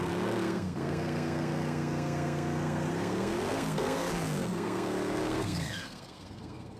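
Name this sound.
car engine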